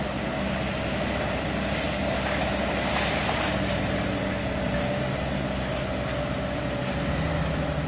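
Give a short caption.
Link-Belt demolition excavator's diesel engine running steadily as its long-reach arm works at the building.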